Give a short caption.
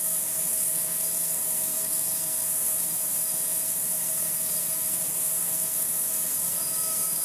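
Helicopter in flight heard from inside the cabin: a steady, loud high hiss with several steady whining tones that hold their pitch.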